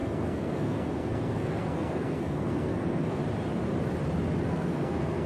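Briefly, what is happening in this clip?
U.S. Coast Guard rescue helicopter hovering overhead, its rotor and engine noise a loud, steady drone.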